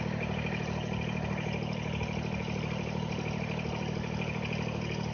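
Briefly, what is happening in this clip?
John Deere 650 compact tractor's three-cylinder diesel engine running steadily as the tractor works a rear blade through brush.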